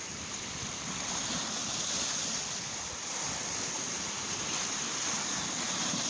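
Small Baltic Sea waves washing in over a pebble and boulder shore: a steady surf hiss that swells a little louder near the end as a wave breaks.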